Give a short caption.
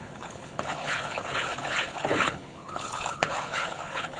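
Spoon stirring a pan of coconut water and sugar simmering on low heat, scraping the pan as it goes round; faint and irregular. The syrup is at an early stage of being boiled down to coconut treacle and is kept stirred so the sugar does not clump.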